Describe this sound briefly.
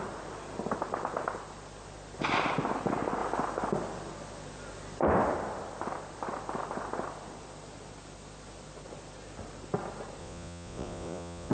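Gunfire: short bursts of rapid automatic fire and single shots at varying distances.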